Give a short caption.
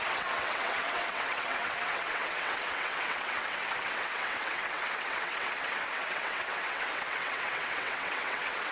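Audience applauding steadily at the close of an orchestral piece.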